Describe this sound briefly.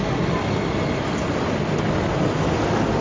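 Vintage single-deck electric tram running along street rails toward the listener, a steady rumble of wheels and motor that slowly grows louder, mixed with passing road traffic.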